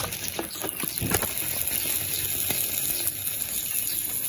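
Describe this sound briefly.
Water being poured out, splashing over stone bricks and running onto the dirt ground.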